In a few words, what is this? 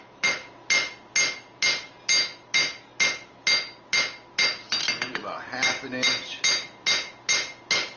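hammer on anvil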